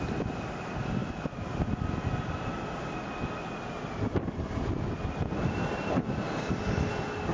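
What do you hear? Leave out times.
Wind buffeting the microphone on a ship's open deck over the steady low rumble of the ferry King of Scandinavia's machinery.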